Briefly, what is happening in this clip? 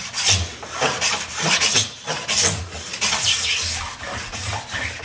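Hand tool shaving the plastic sidewall along a ski's edge: a series of rasping strokes one after another as strips of sidewall come off.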